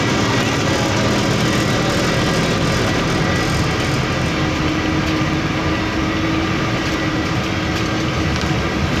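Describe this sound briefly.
Steady road and engine noise of a vehicle driving along a highway, heard from on board.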